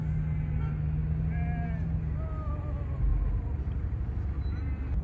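Vehicle engines idling in a stopped line of traffic: a low steady rumble, with a steady low hum that fades out about two seconds in.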